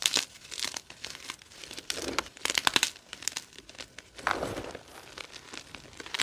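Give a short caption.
Blocks of dyed gym chalk crushed and crumbled between bare hands: irregular dry crunches and crackles.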